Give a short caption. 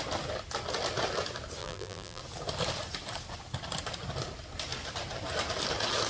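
Dry leaves and a cardboard box rustling and crinkling in irregular short strokes as the box is carried and handled.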